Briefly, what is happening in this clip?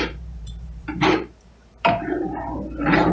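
A utensil stirring and scraping gravy in a cast iron skillet, in several short strokes with brief pauses between them.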